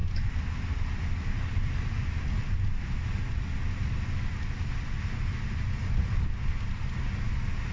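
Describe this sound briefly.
Steady low rumble of a bus's engine and tyres at highway speed, heard inside the cabin, with an even hiss of tyres on the rain-soaked road.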